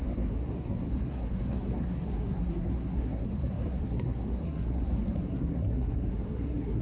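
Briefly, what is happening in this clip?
Cabin noise of an Airbus airliner on approach to landing: a steady low rumble of engines and airflow.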